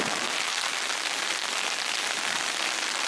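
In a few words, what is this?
rain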